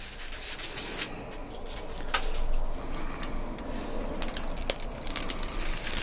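Paper backing being peeled off double-sided tape, a crackly tearing rustle with scattered small clicks, loudest near the end.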